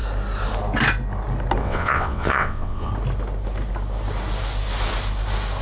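Small metal hand tools clinking against the workbench, three sharp clinks in quick succession between one and two and a half seconds in, over a steady low hum. A soft hiss follows near the end.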